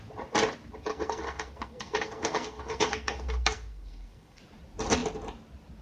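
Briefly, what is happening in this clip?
Small .177 airgun pellets clicking and rattling as fingers rake through a metal tin and press them one by one into a 3D-printed plastic magazine.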